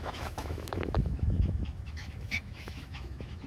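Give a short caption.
Labradoodle puppies panting and scuffling as they play, with a few short high whines and scattered knocks.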